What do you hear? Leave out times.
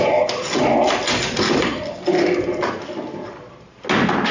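A long pole is pressed and ground against miked cardboard and wooden boxes, making irregular amplified creaks, scrapes and clicks with short pitched groaning tones.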